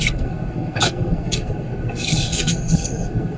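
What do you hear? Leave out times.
Plastic pump dispenser on a mason jar of syrup being pressed.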